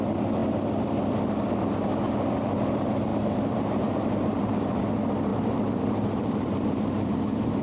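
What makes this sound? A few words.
boat engine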